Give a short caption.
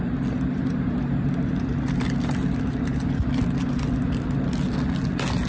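Plastic shrink-wrap being peeled off a DVD case and handled, with light crinkling and a few sharp plastic clicks, over a steady low hum.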